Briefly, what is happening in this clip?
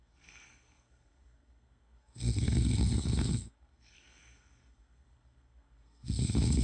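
A man snoring in his sleep.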